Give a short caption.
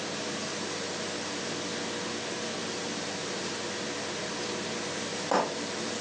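Steady low room hum.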